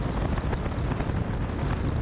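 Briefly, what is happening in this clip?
Steady rumble of a car driving at highway speed: tyre and road noise with wind buffeting the microphone, heaviest in the low end.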